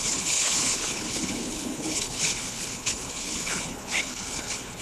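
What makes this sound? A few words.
leaves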